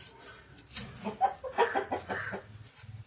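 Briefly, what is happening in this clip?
Hens clucking.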